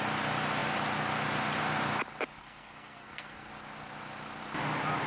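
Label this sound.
fire truck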